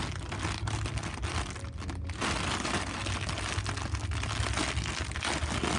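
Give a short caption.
Clear plastic bag crinkling and crackling as it is handled, with a plush toy inside. The crinkles come in irregular bursts.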